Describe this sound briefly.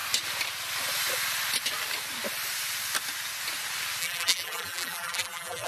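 Chopped tomatoes tipped into hot mustard oil in a large iron wok, sizzling loudly as they hit the oil and frying on, with a few sharp knocks of the metal spatula against the pan as they are stirred.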